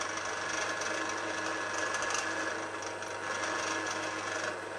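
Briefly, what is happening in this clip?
Drill press motor and gearing running steadily, power-driving a bottoming tap into a 6 mm hole.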